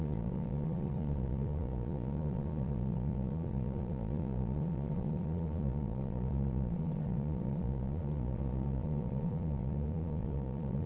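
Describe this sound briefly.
Steady cabin noise inside an Airbus A320 airliner on its descent to land: a continuous rumble of engines and airflow, with a steady hum at two pitches above it.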